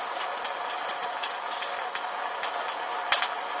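Gas torch hissing steadily while a bra cup burns, the fabric giving irregular crackles and pops, with one sharper pop a little after three seconds in.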